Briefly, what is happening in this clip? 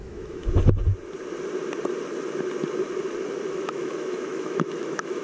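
Whitewater rapids rushing around a kayak, heard up close, with scattered small ticks of splashing water.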